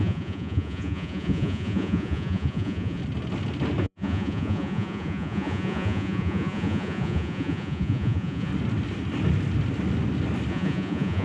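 Passenger train coach running at speed over old, flood-damaged track, heard from inside the carriage: a steady rumble of wheels on rails. The sound breaks off for an instant about three and a half seconds in.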